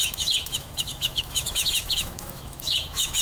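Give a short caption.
Many small songbirds chirping: a dense stream of short, high chirps that comes in busy bouts and thins out for moments between.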